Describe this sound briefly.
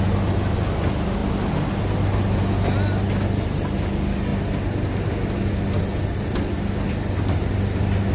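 Heavy hydraulic unloading machinery running with a steady low hum while a load of sugarcane slides and rustles out of a tipped truck bed.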